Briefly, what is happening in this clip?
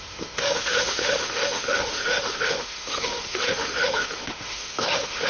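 Metal spatula stirring and scraping around a steel wok, mixing sauce into shallots and garlic over a faint sizzle.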